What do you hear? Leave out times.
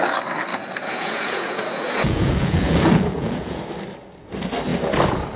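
Skateboard wheels rolling on concrete, with the sharp clacks of boards popping and landing.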